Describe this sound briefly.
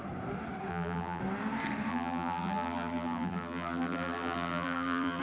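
Drift cars sliding through the course: high-revving engines rising and falling in pitch as the throttle is worked, with tyres squealing and skidding. It swells in three main surges as the cars come through.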